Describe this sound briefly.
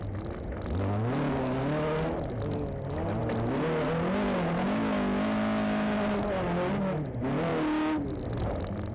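Honda Civic autocross car's engine heard from inside its stripped cabin, revving up and falling back again and again as the driver accelerates, lifts and changes gear on a dirt track.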